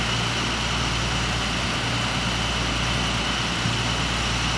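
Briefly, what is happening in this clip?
Engine of heavy tree-service equipment idling steadily with a low hum.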